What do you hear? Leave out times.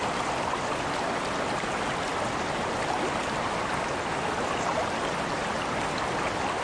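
Mountain creek water running steadily, a continuous even rush of flowing water.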